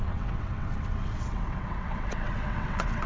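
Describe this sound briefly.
Car engine idling, heard from inside the cabin.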